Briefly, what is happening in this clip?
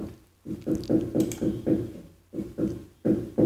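A faint, muffled person's voice in the background, in short syllable-like bursts whose words are not made out.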